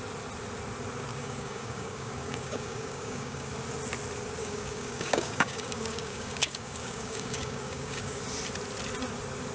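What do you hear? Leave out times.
Honey bees buzzing steadily around an open hive and a frame covered in bees. A few short knocks and clicks come through.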